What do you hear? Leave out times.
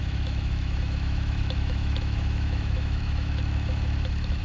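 1972 Triumph Tiger's parallel-twin engine running steadily while under way.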